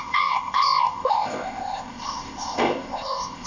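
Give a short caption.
White Swiss Shepherd puppies whimpering and yipping.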